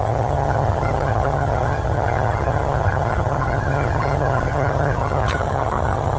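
A flock of Canada geese honking, many birds calling over one another, a chorus typical of a flock getting ready to take off. A low rumble runs underneath.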